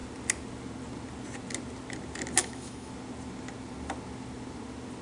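A few faint, sharp clicks of a small bolt and nut being fitted by hand to steel angle brackets, over a steady low hum.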